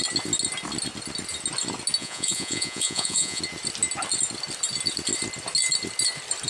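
Beagles snuffling rapidly with noses to the ground while trailing scent, a quick run of short sniffs, with a high light tinkling over it.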